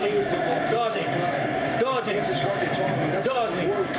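A man's voice talking throughout, with no other sound standing out.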